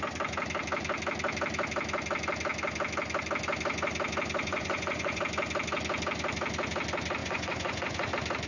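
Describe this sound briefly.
Lombardini 9LD625-2 1248 cc two-cylinder diesel engine running steadily, with an even, rhythmic string of firing pulses.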